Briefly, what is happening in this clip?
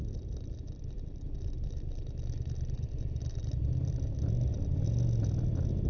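Steady low road and engine noise of the camera's own vehicle creeping through queued traffic, with a faint engine note that wavers in pitch as it speeds up and slows.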